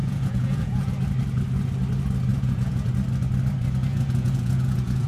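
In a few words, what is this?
race car engine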